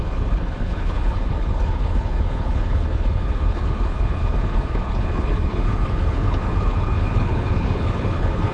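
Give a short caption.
Heavy diesel snow-removal machinery working steadily, the engine sound low and constant with a steady whine above it.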